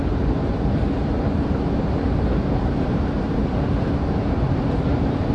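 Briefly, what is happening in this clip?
Steady running noise of a passenger train heard from inside the carriage at speed, with a constant low hum under the rumble of wheels on rail.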